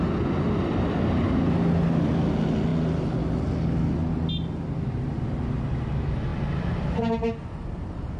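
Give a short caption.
Diesel tractor-trailers passing one after another.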